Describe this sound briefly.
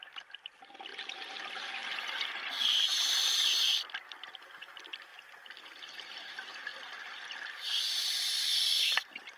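Scuba diver breathing through a regulator underwater.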